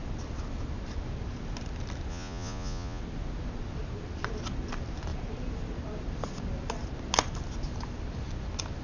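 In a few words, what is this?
paper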